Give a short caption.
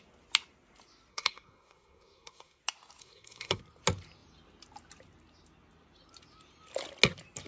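Irregular sharp clinks of a stainless steel ladle and spoon knocking against a stainless pot and a glass jar, with kimchi brine sloshing as it is ladled in.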